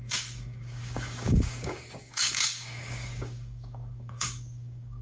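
Sharp metallic clicks from the trigger mechanism of a Walther Q5 Steel Frame pistol with an Overwatch Tac trigger and Walther Dynamic sear being dry-fired and let out to reset, about five clicks including two in quick succession midway. A dull knock of handling the pistol is heard about one and a half seconds in.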